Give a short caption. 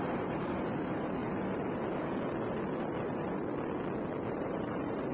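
Steady rushing roar of the Space Shuttle's two solid rocket boosters and three main engines during ascent.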